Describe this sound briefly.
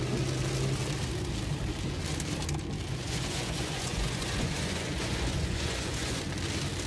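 Heavy rain falling on a car's windscreen and roof, heard from inside the cabin over the steady hum of the car's engine and tyres on the wet road.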